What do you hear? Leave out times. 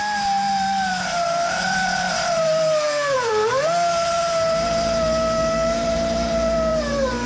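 Cut-off wheel slicing through the truck's stock exhaust pipe.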